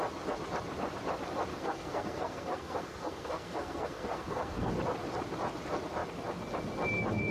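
A steam locomotive puffing in a rapid, even rhythm over stormy wind noise, played backwards. A faint, short high tone sounds near the end.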